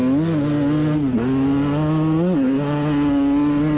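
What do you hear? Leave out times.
Honda CR250 single-cylinder two-stroke motocross engine heard on board under hard riding.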